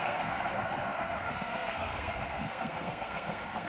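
SM42 diesel-electric shunting locomotive hauling a track-maintenance work train past with a steady running noise.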